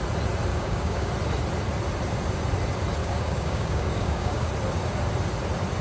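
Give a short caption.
Steady in-flight cockpit noise of a Gulfstream G550 business jet: an even rush of airflow and engine noise, heaviest in the low end, with no change in level.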